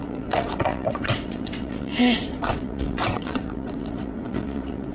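Fingers handling and picking at a small cardboard toy box: a few light clicks and taps in the first three seconds or so, with a short hum from a voice about two seconds in.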